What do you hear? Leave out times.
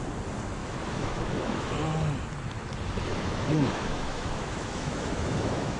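Wind on the microphone over small waves washing on the shore.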